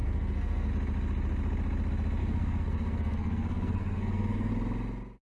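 Honda CRF1100L Africa Twin's parallel-twin engine running steadily at low revs while riding, its pitch rising slightly near the end before the sound cuts off suddenly.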